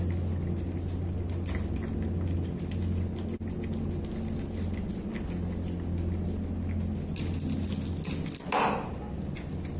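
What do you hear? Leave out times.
A cat licking and chewing soft canned wet food off a plate, with small wet clicking sounds.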